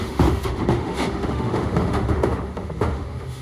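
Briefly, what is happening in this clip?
Peterbilt 348 rear-load garbage truck at work: its diesel engine throttles up and drops back several times as the EZ-Pack packer cycles, with scattered clanks and knocks of refuse and containers.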